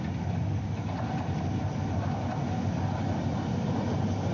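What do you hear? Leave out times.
EMD GT38ACL diesel locomotive passing at speed with a train of empty oil tank wagons.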